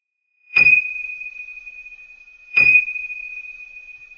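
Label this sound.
chime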